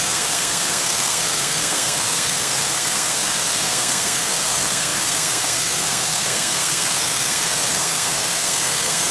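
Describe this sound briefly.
Steady hiss of static, strongest in the high frequencies, with no calls, knocks or other distinct sounds standing out.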